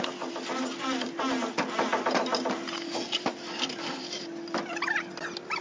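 Long straightedge scraping and knocking against fresh sand-cement render on a round column, over a steady mechanical hum.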